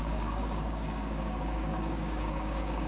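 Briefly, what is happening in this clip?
JCB 3DX backhoe loader's diesel engine running steadily under digging load as the backhoe arm and bucket work, with a few short knocks along the way.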